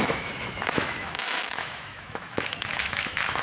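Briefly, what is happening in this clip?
Fireworks going off: many sharp bangs and pops.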